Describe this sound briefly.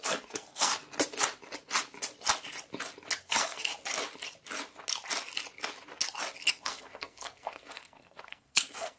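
Crunching and chewing of crispy fried chicken: a close, dense run of crisp crunches as the battered crust is bitten and chewed.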